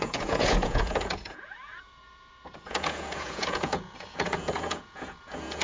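Mechanical whirring with rapid clicking. It drops away for about a second, one and a half seconds in, where a short rising whine sounds, then starts up again.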